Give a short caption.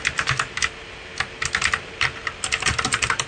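Typing on a mechanical keyboard with round, typewriter-style keycaps: fast runs of sharp key clicks that break off into a few scattered keystrokes between runs.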